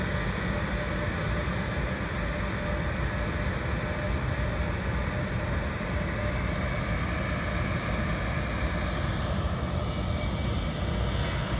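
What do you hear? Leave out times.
Boeing C-17 Globemaster III's four turbofan engines running at taxi power as it passes close by: a steady jet noise with a deep rumble.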